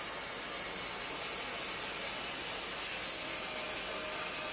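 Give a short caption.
CNC thermal cutting torch cutting metal: a loud, steady hiss, strongest in the highs.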